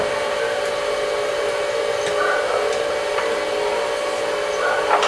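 A steady hum, with faint clicks and taps of hands fitting a small plastic part and a short cluster of taps near the end.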